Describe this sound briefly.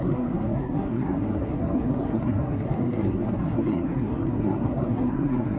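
Steady cabin noise of a Boeing 737-800 jet airliner in cruise: a constant low rumble of engines and rushing air with a steady hum, unchanging throughout.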